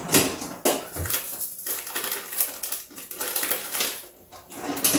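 Rummaging in a refrigerator: things shifted on the shelves and a plastic package crinkling as it is handled, in irregular rustles and clicks with short pauses.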